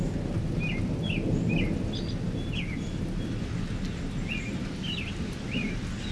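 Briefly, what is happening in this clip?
Long, low rumble of rolling thunder with rain.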